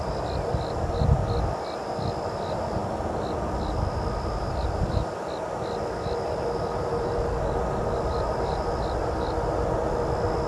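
Insects chirping in short regular pulses, about two to three a second, with a steady high-pitched trill above them, over a low rumbling noise and a faint steady hum.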